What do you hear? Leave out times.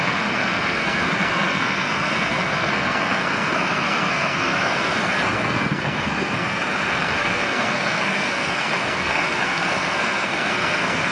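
Boeing 737-800's CFM56-7B jet engines running at taxi power as the airliner rolls slowly close by: a steady, even rush of jet noise with a faint whine.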